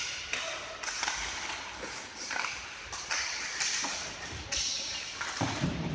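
Ice hockey play: skate blades scraping on the ice in repeated short strokes, with sharp clacks of sticks and puck and thuds against the boards.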